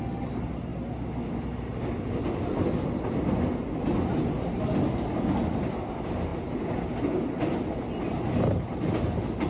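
Seoul Subway Line 1 express electric train running at speed, with a steady rumble and the wheels clacking over the track, the clacks coming more often in the second half.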